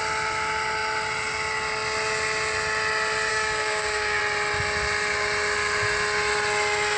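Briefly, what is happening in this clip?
The small motor and propeller of a radio-controlled model paraglider in flight, a steady buzzing whine.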